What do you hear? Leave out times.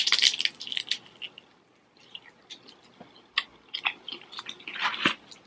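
Crispy fried wonton being eaten.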